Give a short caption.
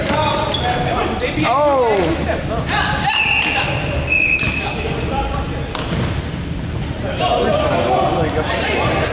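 Basketball bouncing on a hardwood gym floor, repeated knocks through the play, with players' voices calling out, echoing in a large hall.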